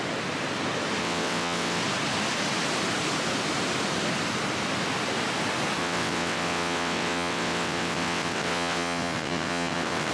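Whitewater rapids of the Niagara River rushing, a loud, steady wash of water noise.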